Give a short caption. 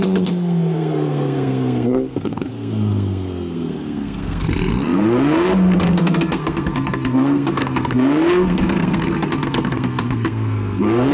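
Mini Cooper S JCW's turbocharged four-cylinder engine starts up and idles steadily, heard at the exhaust.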